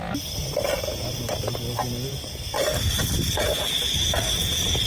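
A cricket trilling steadily from about halfway in. Over it come light, irregular knocks as pieces of sausage are dropped into a metal pot.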